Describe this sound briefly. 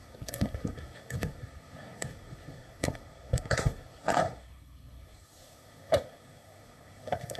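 Homemade pink slime squeezed and stretched by hand, giving irregular sticky clicks and pops.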